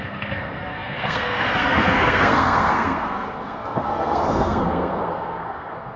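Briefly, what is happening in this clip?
Two vehicles passing on the road beside, one after the other, the tyre and engine noise of each swelling up and fading away.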